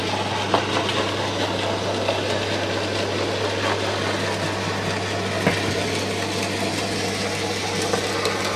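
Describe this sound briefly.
N gauge model trains running: a small electric locomotive motor whirring, with a steady low hum and occasional light clicks of wheels on the track.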